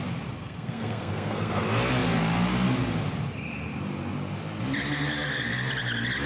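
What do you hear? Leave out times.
BMW G 310 R's single-cylinder engine revved hard over and over.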